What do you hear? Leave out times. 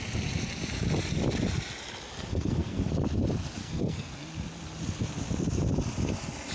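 Wind buffeting a phone microphone in irregular gusts.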